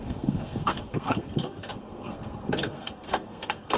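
Ratchet strap's ratchet clicking in irregular runs as it is cranked tight around a spin-on diesel fuel filter, used as a makeshift filter wrench to break loose a filter that is on very tight.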